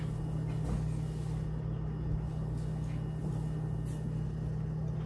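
Steady low hum of kitchen room tone, with no distinct event.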